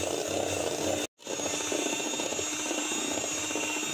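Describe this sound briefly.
Electric hand mixer running steadily, its beaters whipping cream made from whipping cream powder, milk and powdered sugar.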